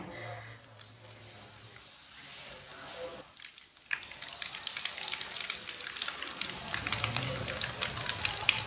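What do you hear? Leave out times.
Cauliflower chapli kababs shallow-frying in hot oil in a pan.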